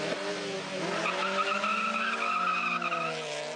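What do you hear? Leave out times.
Two cars launching hard from a standing start, their engines revving high.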